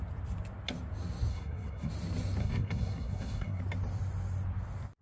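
A steady low mechanical hum with a couple of light clicks.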